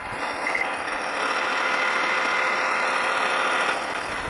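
Metal lathe starting up and running steadily while a tool faces off the end of a brass rod held in a collet chuck; the sound is strongest from about a second in until about four seconds, then eases.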